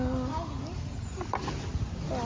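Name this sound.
animal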